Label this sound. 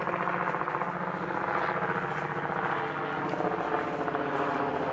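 engine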